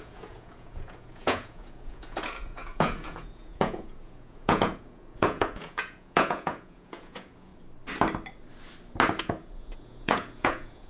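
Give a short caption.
Cutlery clinking against dishes.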